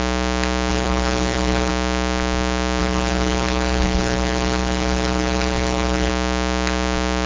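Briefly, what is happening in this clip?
Steady electrical mains hum with a buzzy stack of overtones, unchanging throughout.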